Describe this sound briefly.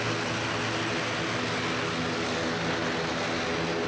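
The twin Pratt & Whitney Canada PW127G turboprop engines of an Airbus CC-295 Kingfisher running at taxi power: a steady propeller drone of several low tones under a broad rushing hiss.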